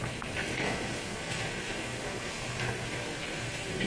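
Room tone with a steady low hum and scattered light clicks and taps.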